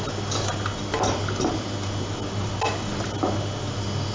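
Wooden spoon stirring thick tomato sauce in a stainless steel pot, knocking lightly against the pot about five times at uneven intervals, over a faint steady low hum.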